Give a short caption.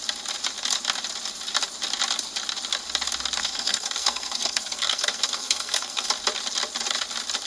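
Steady rain on a window pane: a dense run of small sharp ticks from drops hitting the glass over an even hiss.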